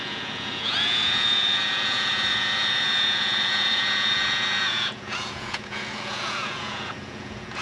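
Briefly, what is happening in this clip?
Cordless adhesive gun whining steadily as its motor drives the plunger, pushing a bead of urethane onto the edge of the windshield glass.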